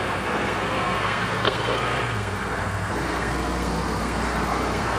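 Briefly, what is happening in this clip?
Steady hiss and low hum of an old broadcast soundtrack carrying faint outdoor ballpark ambience, broken by two sharp knocks.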